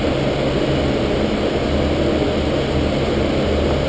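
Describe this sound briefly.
Steady mechanical hum of ventilation fans.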